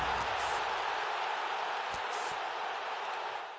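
Broadcast logo sting for an ESPN+ end card: a deep boom hit followed by a long whooshing wash that slowly fades out, with a few faint high clicks along the way.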